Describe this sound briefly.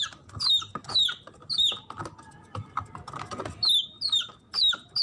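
Red junglefowl chick giving its distress peeps.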